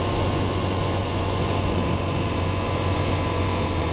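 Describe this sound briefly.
Motorcycle engine running steadily at a constant cruising speed, with wind and road noise.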